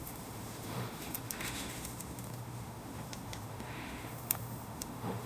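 Lemon wedges squeezed by hand over baked oysters in their shells: faint squishing with a few small clicks, one sharper click about four and a half seconds in.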